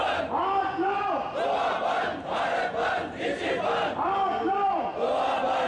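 Large crowd of protesters shouting slogans in unison, short chanted phrases repeated one after another in a steady rhythm.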